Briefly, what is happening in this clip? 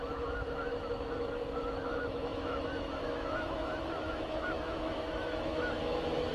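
Electric motors and propellers of an R/C quadcopter whining steadily as it flies in, growing louder.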